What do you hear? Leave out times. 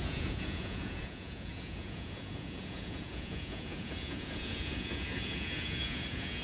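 Freight cars of a long mixed train rolling past on a curve: a steady low rumble of wheels on rail.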